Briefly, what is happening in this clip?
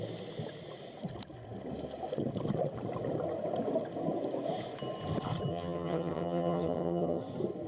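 Underwater sound of scuba divers' regulators: a dense crackling gurgle of exhaled air bubbles, with short hisses recurring now and then.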